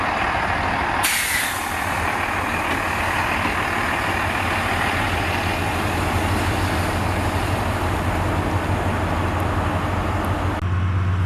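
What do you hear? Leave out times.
Diesel trains running past.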